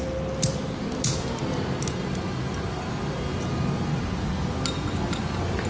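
A few light, sharp clicks of metal parts and tools being handled over a faint background, the loudest about a second in.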